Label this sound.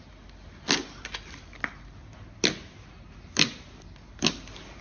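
slime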